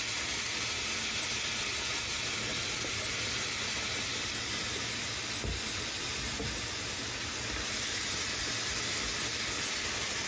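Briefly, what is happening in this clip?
Melted margarine sizzling in a hot nonstick frying pan, with a few sharp clicks of a spatula against the pan.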